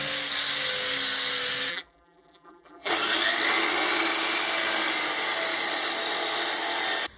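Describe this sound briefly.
Angle grinder with a cut-off disc cutting steel tube.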